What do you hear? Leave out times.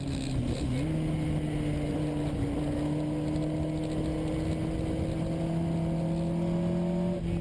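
Onboard sound of a Lola Mk1's Coventry Climax four-cylinder engine pulling at steady part-throttle, with wind and road rush over the open cockpit.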